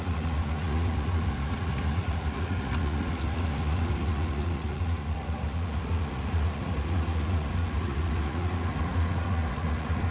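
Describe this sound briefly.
Kitchen range hood ventilation fan running loudly with a steady low drone, over the sizzle and light crackle of battered Japanese whiting deep-frying in hot oil.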